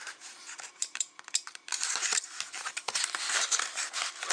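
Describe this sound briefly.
Clear plastic shrink wrap crinkling and tearing as it is pulled off a sealed trading-card box, with many sharp, irregular crackles.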